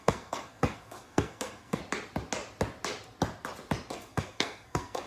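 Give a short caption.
Soccer ball being juggled.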